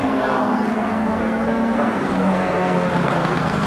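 Racing car engines running at speed on a track, a steady engine note that drops a little in pitch partway through.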